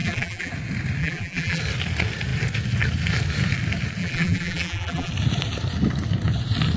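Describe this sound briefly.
A bicycle being ridden, heard from a hand-held phone: a steady, fluctuating low rumble of wind and tyre noise, with scattered small clicks and rattles from the bike.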